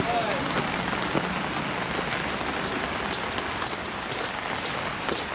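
Steady rain falling, with a run of crisp crunching footsteps on gravel starting about halfway through, roughly two steps a second.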